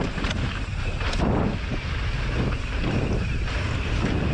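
Wind rushing over the microphone of a mountain bike in motion on a trail, with the steady rumble of riding and a few sharp knocks from the bike over rough ground.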